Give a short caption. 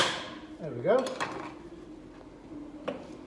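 Metal clinks and knocks of steel brake-shoe clutch parts (shoes, springs and backing plate) being handled and fitted together by hand. A few sparse clicks come first.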